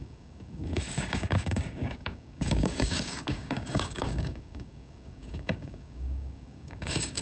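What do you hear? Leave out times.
A folded paper instruction leaflet being unfolded and handled: crinkling paper rustles and small sharp clicks in scattered bursts, with short quiet gaps between.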